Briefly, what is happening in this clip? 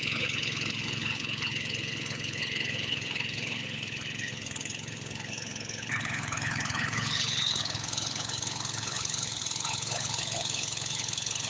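Power weeder's small single-cylinder engine running steadily under load as it tills a flooded paddy field.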